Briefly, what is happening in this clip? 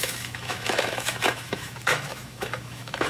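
Cardboard Mike and Ike candy box being torn open by hand: irregular crackles and sharp snaps of cardboard.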